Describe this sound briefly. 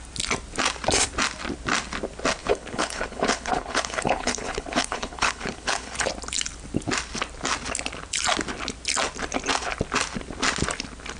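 Close-miked eating of spicy jjolmyeon (chewy Korean cold noodles) with bean sprouts: wet, crunchy chewing with many irregular crackly bites.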